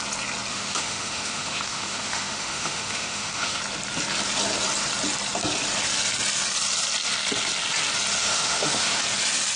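Chopped vegetables and spices sizzling in a stainless steel pot while a metal spoon stirs them, clicking and scraping against the pot. The sizzle grows louder about halfway through.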